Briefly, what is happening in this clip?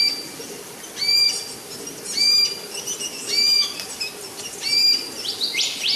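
Forest birds calling.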